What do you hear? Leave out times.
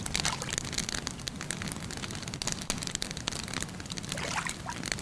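Wood fire crackling steadily: dense, irregular pops and snaps over a constant low rumble.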